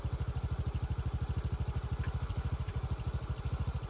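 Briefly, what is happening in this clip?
TVS Jupiter scooter's single-cylinder four-stroke engine idling steadily at the exhaust, a fast even pulsing. The idle speed has just been set right, so the engine now holds idle instead of dying when the throttle is let go.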